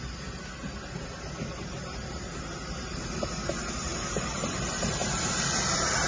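Miniature steam locomotive approaching, its steam hiss growing steadily louder. Light clicks of wheels on the track join in about halfway through.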